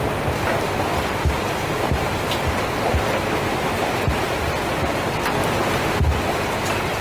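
A steady hiss with a few faint, short low knocks scattered through it.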